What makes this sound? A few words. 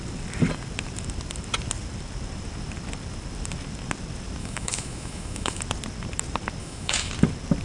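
fire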